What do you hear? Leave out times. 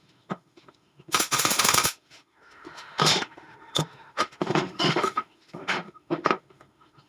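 Claw hammer knocking a glued wooden frame together: a series of sharp knocks on the wood.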